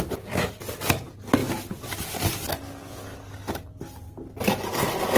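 Cardboard shipping box being opened by hand: a small blade slitting the packing tape, then the flaps pulled open and cardboard crackling, rustling and knocking as a boxed webcam is lifted out.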